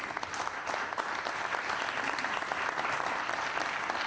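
Audience applauding steadily, many people clapping at once, at the end of a lecture.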